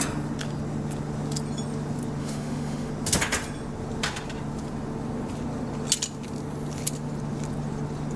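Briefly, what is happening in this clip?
An engine running steadily at idle.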